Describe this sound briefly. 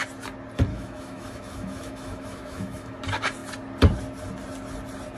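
Wooden rolling pin rolling out bread dough on a wooden board.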